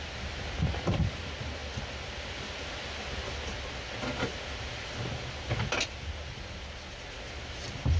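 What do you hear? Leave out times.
Seat belt webbing and its metal hardware being worked through a gap in plastic interior trim: scattered knocks, scrapes and rustles of plastic and belt, over a steady hiss.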